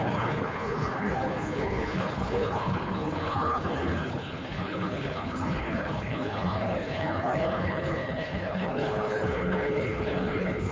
Auf der Sommerkirmes, die temporär auf einem Prakplatz im Zentrum der Stadt aufgebaut wird. Der Klang von zwei Fahrgeschäften und einigen wenigen Jugendlichen Besuchern.
At the summer fun fair, that is temporarily build up on a parking place in the center of the village. The sound of two different funfair attractions and some rare young visitors.